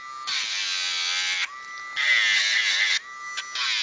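A small handheld rotary nail grinder with a sanding drum, whining steadily and grinding down a dog's nails in three bursts, each starting loud and dropping back to the quieter motor whine as the drum is lifted off the nail.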